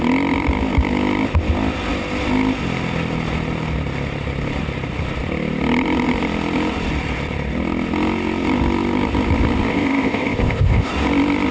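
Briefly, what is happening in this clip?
Single-cylinder four-stroke enduro motorcycle engine riding a rough dirt trail, its revs rising and falling as the throttle opens and closes.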